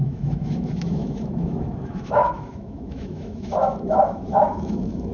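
A dog barking: a single bark a little before halfway, then three quick barks in a row near the end.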